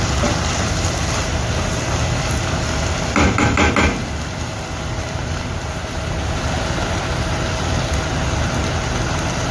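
Minced mutton, onion and tomato frying in a nonstick pan with a steady sizzle. About three and a half seconds in comes a quick run of four knocks, a wooden spatula against the pan.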